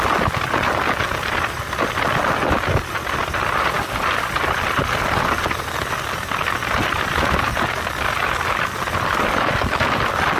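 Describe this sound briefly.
Motorcycle riding along a road: its engine running under a steady rush of wind and road noise on the microphone.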